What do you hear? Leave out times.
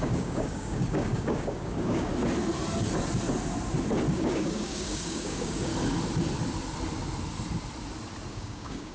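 Passenger trains moving over the station tracks: steady rumble and clickety-clack of wheels over rail joints and points.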